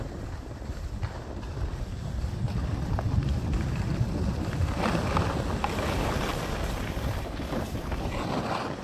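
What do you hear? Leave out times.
Wind buffeting the microphone of a camera moving downhill, with the hiss of board or ski edges scraping over packed snow.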